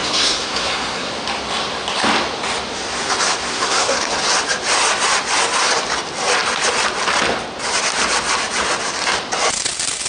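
Brush scrubbing and dabbing black tile grout onto a cement-coated Styrofoam rock background: a continuous scratchy rubbing made of many short strokes, with two sharper knocks, one about two seconds in and one past seven seconds.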